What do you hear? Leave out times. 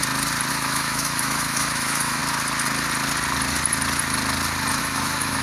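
Ruris DAC 7000 ACC2 motor hoe (rotary tiller) running steadily under load, its tines churning dry garden soil.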